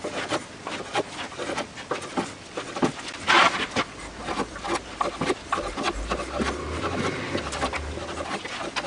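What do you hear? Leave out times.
Long knife cutting a sponge cake base into strips and small cubes on a wooden cutting board: repeated soft slicing strokes and light taps of the blade against the wood.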